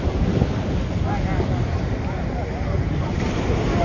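Wind buffeting the microphone in a steady low rumble, with the indistinct voices of many people on the beach behind it.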